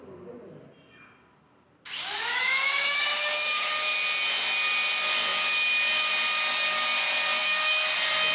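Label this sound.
power tool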